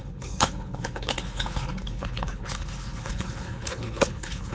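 Fingers opening a small paperboard product box: irregular light clicks, taps and scrapes as the flaps are worked open, with a couple of sharper taps.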